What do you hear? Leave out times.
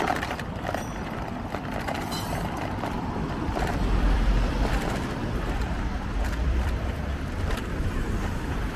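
Wind rushing over the microphone during a bicycle ride.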